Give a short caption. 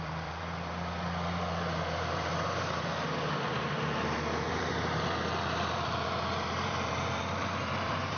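Claas Jaguar 870 forage harvester chopping grass at work with a Valtra tractor running alongside: a loud, steady engine drone under a hiss of crop being blown through the spout.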